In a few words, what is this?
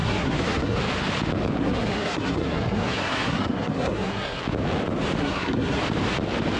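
fireworks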